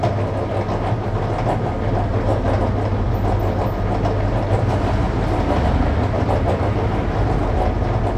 berlin, bürknerstraße: fassadenarbeiten - the city, the country & me: concrete mixer
mischmaschine auf dem bürgersteig / concrete mixer on the pavement
the city, the country & me: may 12, 2009
Berlin, Germany, 12 May 2009, ~09:00